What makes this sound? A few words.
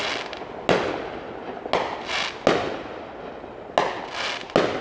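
fireworks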